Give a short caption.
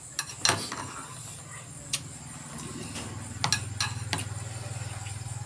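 Mealtime sounds: chewing and scattered sharp clicks of a spoon and fingers against a plate of shrimp in sauce.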